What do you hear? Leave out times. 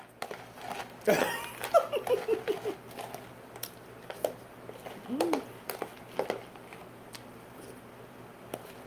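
Close-up eating sounds: crunchy cereal being chewed and a metal spoon clicking and scraping in a plastic container. Short pitched voice-like sounds break in now and then.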